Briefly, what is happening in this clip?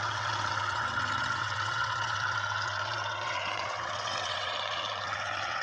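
1983 Massey Ferguson 240's three-cylinder Perkins diesel engine running steadily under load, pulling a 13-tine cultivator through the soil, its pitch wavering slightly up and down.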